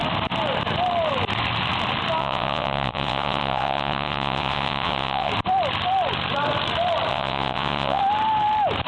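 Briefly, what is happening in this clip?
Demolition derby cars' engines running and revving under a steady wash of crowd voices and shouts. The sound is loud throughout, with two brief dropouts in the recording.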